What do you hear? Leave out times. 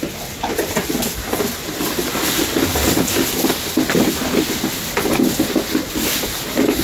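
Young Dorper sheep feeding together at a wooden trough and shuffling on straw bedding: continuous irregular rustling with many small knocks and clicks.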